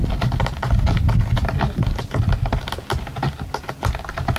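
A cat's claws scratching and catching on a corrugated cardboard scratcher: a run of short, irregular clicks, several a second.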